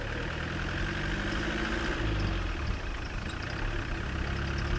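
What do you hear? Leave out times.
A vehicle's engine running as it drives, its pitch rising and falling.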